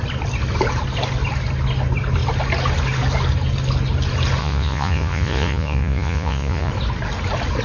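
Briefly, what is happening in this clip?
Water lapping and trickling, with many small crackles and a steady low hum underneath.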